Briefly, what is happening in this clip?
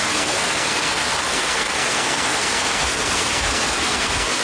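Steady rushing of water from a partly frozen waterfall.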